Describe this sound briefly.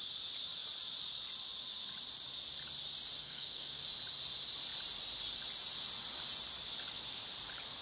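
Cicada singing.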